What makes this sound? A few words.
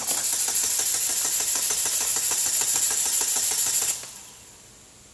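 car engine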